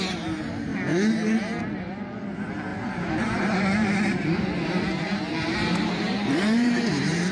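Several motocross bikes racing around a dirt track, their engines overlapping and rising and falling in pitch as the riders accelerate and back off.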